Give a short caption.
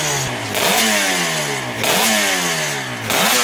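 Racing motorcycle engine revving.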